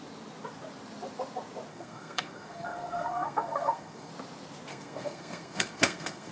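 Chickens clucking faintly, with a few sharp clicks or knocks just after five and a half seconds in.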